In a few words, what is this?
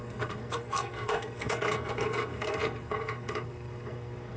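gum machine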